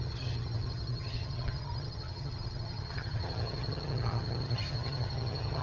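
Countryside ambience: a steady, high-pitched insect trill, a few faint scattered bird calls, and a low steady rumble underneath.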